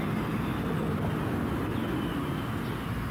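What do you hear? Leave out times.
Outdoor ambience beside a rail line.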